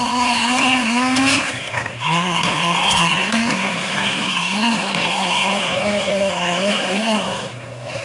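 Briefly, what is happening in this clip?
Small two-stroke gas engine of a 1/5-scale RC trophy truck, revved up and down over and over as the throttle is worked.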